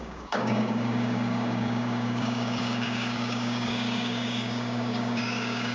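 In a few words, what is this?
band saw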